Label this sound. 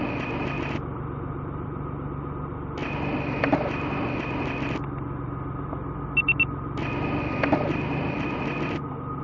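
car engine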